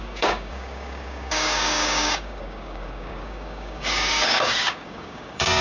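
Electric drill running in two short bursts of about a second each as a twist bit drills into a metal square tube clamped in a vise. A sharp click comes before the first burst, and a short low buzz sounds near the end.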